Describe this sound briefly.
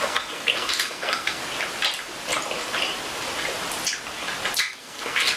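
Eating sounds: chewing through a meal of fish and fried plantain, with frequent clicks and clinks of cutlery against a plate.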